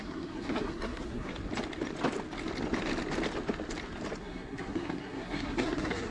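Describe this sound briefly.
Bicycle being ridden along a dirt road: a steady rush of tyre and riding noise with many small irregular clicks and rattles from the bike over the bumps.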